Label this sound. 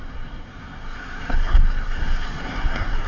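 ATV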